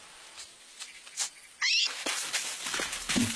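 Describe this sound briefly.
A quiet stretch with a few faint clicks.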